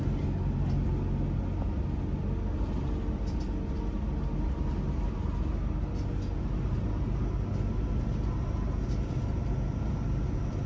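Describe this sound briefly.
Interior ride noise of a 2008 NABI 40-SFW transit bus under way: the Cummins ISL diesel and ZF Ecomat automatic transmission give a steady low rumble, with a whine rising in pitch a few times as the bus pulls away and gathers speed.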